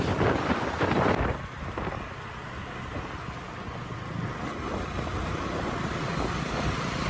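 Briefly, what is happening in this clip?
A moving vehicle with wind buffeting the microphone.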